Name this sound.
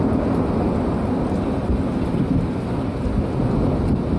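thunder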